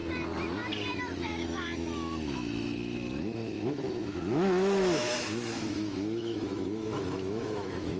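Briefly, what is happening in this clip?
Stunt motorcycle engine revving up and down over and over as the rider performs.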